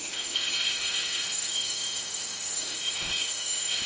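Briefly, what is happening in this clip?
Pneumatic air chisel (air hammer) hammering continuously on a seized chain adjuster bolt in a motorcycle swing arm, a loud rapid metallic rattle.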